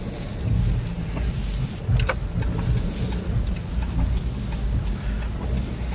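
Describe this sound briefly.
Steady rumble of a car driving on a wet road, heard from inside the cabin.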